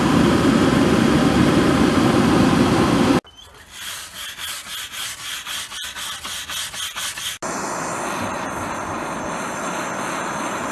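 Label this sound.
propane torch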